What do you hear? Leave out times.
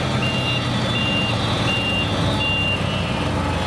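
Claas Jaguar forage harvester running under load.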